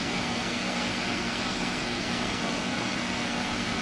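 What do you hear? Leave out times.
A few light clinks of metal spoons and food pieces touching a glass plate during plating.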